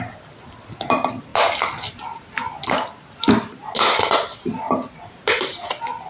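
Mussels, squid rings and shrimp tipped from a plastic tub into a bowl of thin batter: a faint, irregular run of wet plops and clicks as the pieces drop in and the shells knock against the tub.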